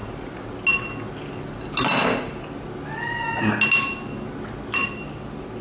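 A spoon clinks against a ceramic rice bowl several times, with a louder clatter about two seconds in. Around the middle a baby monkey gives a short, thin, slightly falling call.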